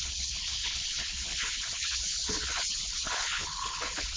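Chopped lemon pieces and spice paste sizzling with a steady hiss in hot oil in a frying pan, stirred with a wooden spatula.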